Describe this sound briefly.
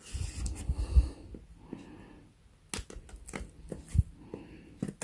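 Kitchen knife slitting and scraping the plastic wrapping on an AirPods box, with scattered small clicks and rustles.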